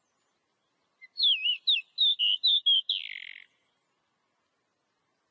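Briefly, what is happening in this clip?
Oriental magpie-robin (kacer) singing.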